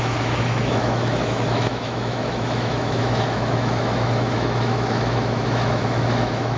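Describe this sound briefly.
An old Amana air-conditioning condensing unit starting up and running.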